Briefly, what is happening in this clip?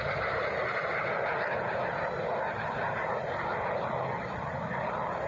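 Jet noise from a BAE Hawk T1 of the Red Arrows, with its Rolls-Royce Adour turbofan, flying past: a steady rushing sound.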